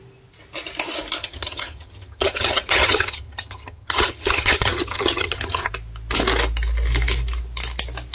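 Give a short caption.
Small clear plastic bag crinkling and tearing as it is opened and squeezed out over slime.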